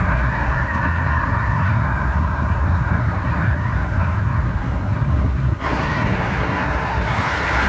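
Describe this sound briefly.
Street traffic noise.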